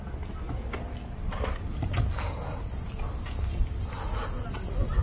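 A steady, high insect chorus that swells a little louder partway through, with the light scuff of footsteps and low rumble.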